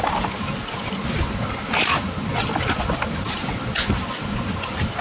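Hands handling a plastic keyboard's underside: soft rubbing with a few scattered light clicks and taps, the clearest about two seconds in and a small cluster near the end.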